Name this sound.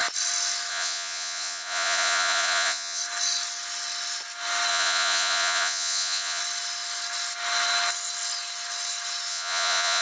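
band saw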